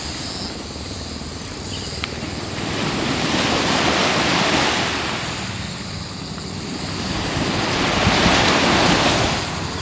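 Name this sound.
waves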